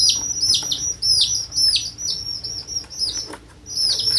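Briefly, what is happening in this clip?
Domestic chicks peeping.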